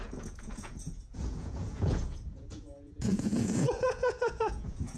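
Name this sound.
dog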